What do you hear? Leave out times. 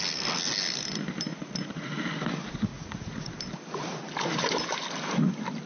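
Spinning reel being cranked.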